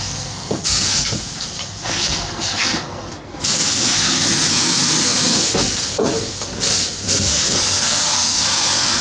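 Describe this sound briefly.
Paint spray gun hissing as its trigger is pulled and released.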